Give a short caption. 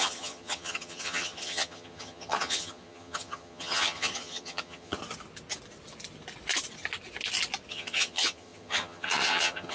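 Unpacking small items from cardboard boxes and plastic wrap on a wooden table: scattered sharp knocks and clicks as boxes and gear are picked up and set down, with short rustles of cardboard and crinkling plastic.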